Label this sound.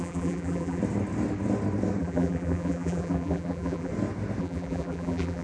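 car engine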